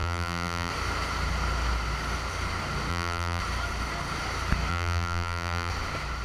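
A boat's engine running steadily at trolling speed with a low rumble, over the rushing of its churning wake and wind buffeting the microphone. It all fades out near the end.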